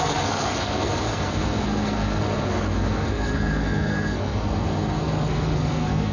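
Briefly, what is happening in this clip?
Ceiling fan on a double downrod running with a heavy wobble: a steady motor hum under the rush of air from the blades.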